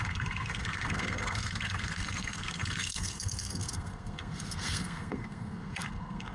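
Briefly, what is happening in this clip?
Water lapping softly against a kayak hull, with fishing-tackle noise from a spinning rod and reel.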